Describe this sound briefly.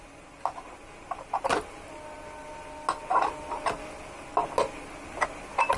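Irregular sharp clicks and taps, about twenty of them, as wire ends and small metal parts are handled against the tops of the iron cores of a homemade two-coil electromagnet.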